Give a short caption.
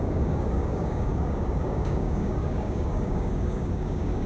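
Steady low rumble and hiss of a running escalator and the underground station hall around it, with a faint murmur of crowd voices.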